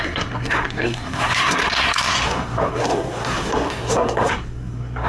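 Hands handling small wiring parts and connectors: a run of small clicks, rattles and rustles, busiest about one and a half seconds in.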